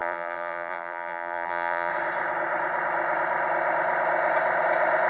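Tamiya Grand Hauler radio-controlled truck driving with a steady mechanical running sound that grows louder as it approaches. There is a short hiss about one and a half seconds in.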